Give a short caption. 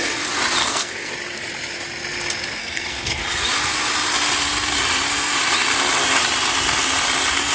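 Cordless electric pole saw running as it cuts into shrub branches: a steady motor whine over the rush of the chain and brush, its pitch dropping briefly now and then as the chain bites into wood.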